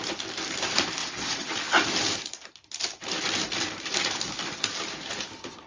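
Plastic packaging crinkling and rustling as items are handled and pulled out of plastic bags, with a brief lull about halfway through.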